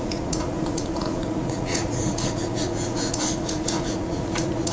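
Stylus scratching and tapping on a tablet during handwriting: short, irregular strokes over a steady electrical hum, with a sharper click about four and a half seconds in.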